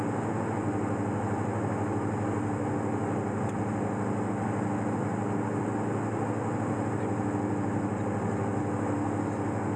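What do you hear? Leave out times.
Diamond DA42 twin-engine aircraft's engines and propellers droning steadily, heard inside the cabin on approach. It is a constant hum with a few low steady tones and no change in power.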